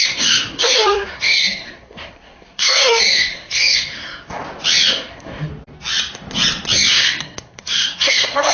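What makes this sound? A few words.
cockatoo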